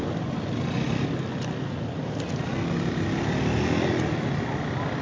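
Steady hum of road traffic, swelling a little around the middle and easing off again.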